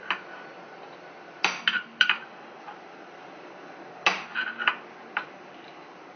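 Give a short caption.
Hammer striking a steel centre punch against the metal of a Lambretta TV175 engine casing's engine-mount bore.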